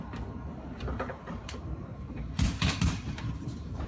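Paintball gun firing three or four quick, sharp shots in a row, bunched within about half a second a little past the middle.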